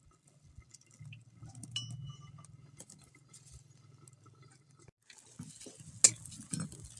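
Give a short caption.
Chicken curry cooking in a covered steel pot over a wood fire: faint scattered crackles and ticks.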